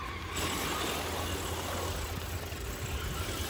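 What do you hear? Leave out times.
Radio-controlled 4x4 trucks' electric motors and drivetrains running as their tyres churn through deep mud and water, throwing up splashes.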